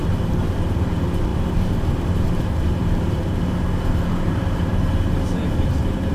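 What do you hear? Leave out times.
Dennis Trident double-decker bus's diesel engine being worked hard at a steady road speed, heard from inside the saloon as a steady drone of unchanging pitch over tyre and road noise.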